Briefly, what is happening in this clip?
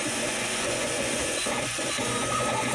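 Ultimaker 3 3D printer printing: the stepper motors buzz and whir in quick, changing patterns as the print head moves, over a steady fan hum.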